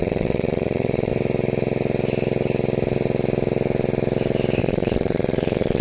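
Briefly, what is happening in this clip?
Small engine running steadily, driving a water pump that draws water out of a muddy fish pit through a blue pipe.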